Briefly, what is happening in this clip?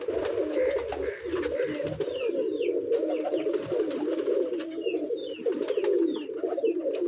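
A flock of domestic pigeons cooing without a break, many birds overlapping in a low warbling drone.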